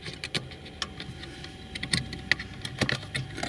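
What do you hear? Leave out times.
Irregular sharp plastic clicks and small rattles of a wiring connector and its release latch being pressed and worked by hand to free the hazard-light switch lead behind a car radio.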